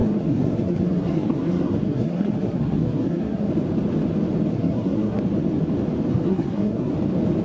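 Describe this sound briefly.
Boeing 737 jet engines and airframe heard from inside the passenger cabin as the plane rolls along the runway: a loud, even rumble that holds steady without rising or falling.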